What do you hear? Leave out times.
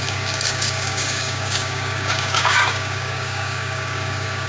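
A plastic mailing bag crinkling and rustling in spells as hands handle it and a small cardboard box, with small clicks and taps from the small parts being handled, over a steady low hum.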